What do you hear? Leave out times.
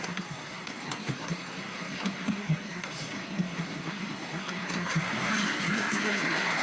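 Miniature steam railway train running, ridden in an open passenger car, a steady rumble with scattered clicks from the wheels on the track.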